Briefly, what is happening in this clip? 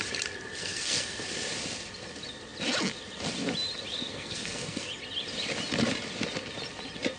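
Handling of a backpack and gear in dry grass: rustling, the backpack being opened and set down, with a few sharp knocks spread through.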